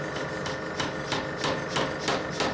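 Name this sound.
power hammer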